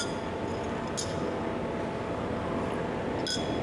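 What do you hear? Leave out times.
A spoon clinking against a glass of iced drink: about ten light, ringing clinks spaced irregularly.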